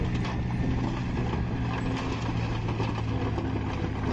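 Light dump truck's diesel engine running steadily while its raised bed tips out a load of rock and soil, with the rubble sliding and spilling out over the dropped tailgate.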